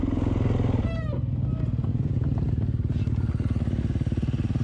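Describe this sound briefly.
Dirt bike engine running as the bike is ridden across rough ground.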